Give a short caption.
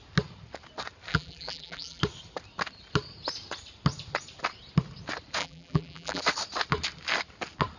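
A football being kicked up repeatedly with the outside of the left foot: a few single touches early on.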